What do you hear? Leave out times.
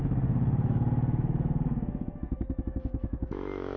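Minsk X250 dirt bike's single-cylinder four-stroke engine revving hard as it approaches and takes a jump.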